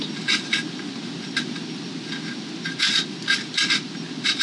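Small hand tap in a pin vise cutting threads into a drilled hole in a fiberglass sled: faint, short scraping clicks as the tap is twisted in and backed out, a few in the first second and a quicker run of them in the second half.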